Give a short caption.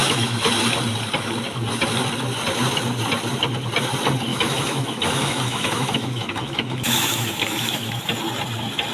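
Drum rice thresher running with a steady whirr, rice sheaves held against its spinning wire-toothed drum, with a dense patter of quick clicks as the grain is stripped off.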